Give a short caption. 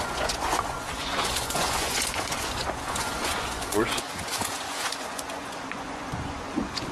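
Crinkling and rustling of a large vinyl decal sheet and its transfer tape being peeled and pressed onto a trailer's side, with scattered small crackles.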